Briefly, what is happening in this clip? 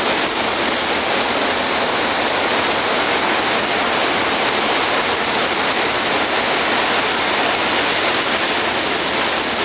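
Rough ocean surf breaking on a sandy beach: a steady, even wash of noise with no breaks.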